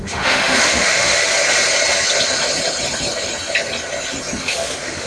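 Water running steadily from a kitchen faucet into a sink, starting about half a second in.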